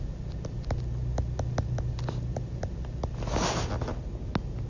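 Stylus tapping and scratching on a tablet's glass screen during handwriting: a faint, irregular run of small clicks, with a brief louder rush of noise a little past halfway.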